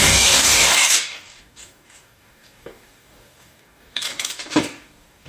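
Cordless brushless drill-driver running as it backs out a window handle's fixing screw, stopping about a second in. A few seconds later comes a short cluster of light metallic clinks and rattles.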